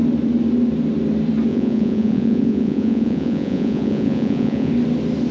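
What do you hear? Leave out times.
A steady mechanical drone with a constant low hum that holds the same pitch throughout, from running engines or machinery.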